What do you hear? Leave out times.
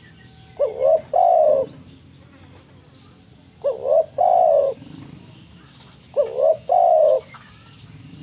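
Spotted dove cooing.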